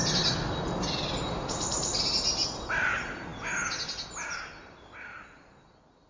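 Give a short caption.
Several short bird calls and chirps repeat over a steady outdoor background noise.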